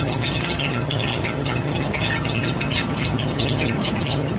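Dense, steady crackling over a low, steady hum.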